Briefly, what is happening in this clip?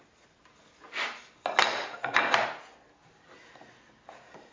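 Pieces of wooden base shoe moulding being handled and fitted together at a coped inside corner.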